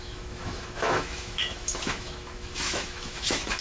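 A few scattered soft knocks and rustles of someone moving about and handling things in a small kitchen, over a faint steady hum.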